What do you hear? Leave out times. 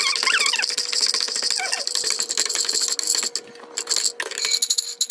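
Whole almonds rattling and clattering against a nonstick frying pan as they are stirred with a spatula while dry-roasting, with a couple of brief squeaks.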